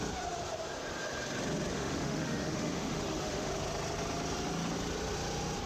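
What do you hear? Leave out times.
Sodi RT8 rental kart's four-stroke engine running hard on track, its pitch rising and falling several times as it accelerates out of corners and slows into them.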